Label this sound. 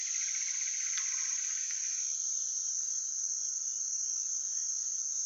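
insects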